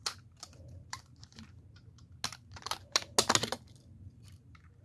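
Irregular light clicks and rustles of hands handling a plastic toy engine while pulling off a rubber band and a plastic retainer from its base. A denser, louder run of clicks and scrapes comes about two and a half to four seconds in.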